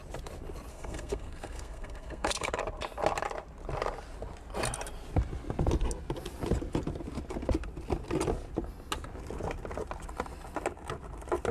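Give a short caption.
Plastic center-console trim around the gear shifter of a 2018 Perodua Myvi being pried and worked loose by hand: irregular clicks, knocks and scrapes of the panel and its clips.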